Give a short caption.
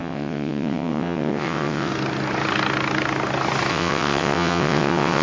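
Westland Wasp helicopter flying: a steady pitched engine-and-rotor drone with a rushing noise above it. It drops sharply quieter and jumps back louder several times, and swells as it comes closer in one of the quieter stretches.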